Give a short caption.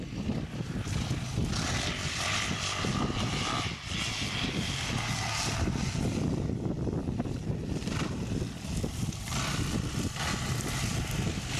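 Yamaha WR426F dirt bike's single-cylinder four-stroke engine running under throttle as it is ridden around a dirt track, the engine note rising and falling as the rider opens and closes the throttle.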